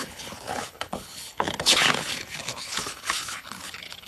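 Pages of a hardcover picture book being turned by hand: paper rustling and swishing, loudest about two seconds in, with a few small clicks and scrapes.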